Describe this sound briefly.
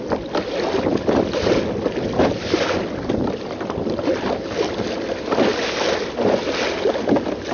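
Choppy harbour water slapping and splashing against the plastic hull of a Hobie Pro Angler 12 kayak under way, with wind buffeting the microphone.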